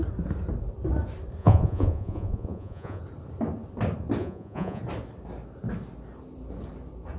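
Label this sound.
footsteps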